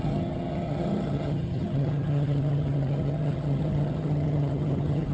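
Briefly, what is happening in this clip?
A 1966 Triumph TR6R Trophy's 650cc vertical-twin engine running under way.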